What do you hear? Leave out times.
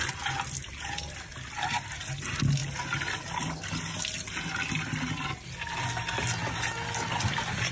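Tap water pouring into a clay water pot (matka) and splashing as a hand scrubs and swirls inside it to rinse it out.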